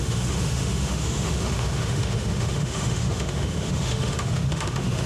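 Rail Land Rover's engine running steadily as it travels along narrow-gauge track, a loud low rumble heard from inside its cab.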